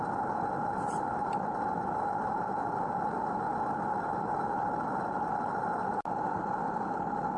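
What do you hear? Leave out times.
Steady, even hiss from a stationary butane-fired live-steam garden-railway locomotive (a Forney rebuilt from an Accucraft Emma), with no exhaust beat.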